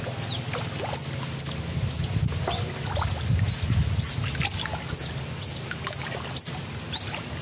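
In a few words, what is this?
duckling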